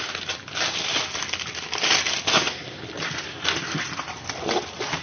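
Clear plastic crinkling and rustling in irregular bursts as a diamond-painting canvas under its protective plastic film is handled and smoothed flat.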